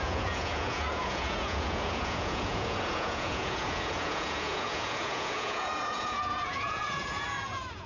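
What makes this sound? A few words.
roller coaster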